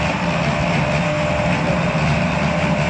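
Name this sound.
mixer grinder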